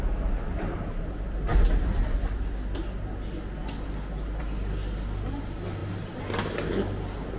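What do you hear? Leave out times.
Steady low hum inside a stopped airport terminal train carriage as passengers get off.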